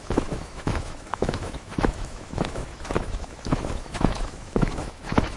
This is me hiking in the forest :-)